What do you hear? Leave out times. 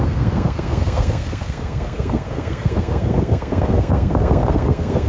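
Wind buffeting the microphone over sea surf breaking against concrete tetrapods and boulders on a rocky shore; a heavy, uneven rumble.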